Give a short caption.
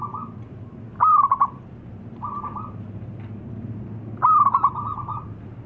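Zebra dove (perkutut) cooing.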